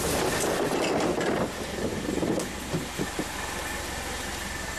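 Off-road 4x4 driving slowly on a rough forest trail, its engine running low and steady. In the first second and a half there is a louder rough rushing and scraping noise, and a few short knocks come around three seconds in.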